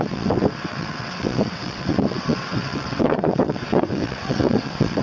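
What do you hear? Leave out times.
Wind buffeting the microphone in irregular gusts, over a low steady hum from an outboard-powered inflatable boat.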